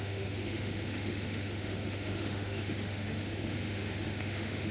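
Wet chopped cabbage and spinach sizzling steadily in a hot non-stick wok, over a steady low hum.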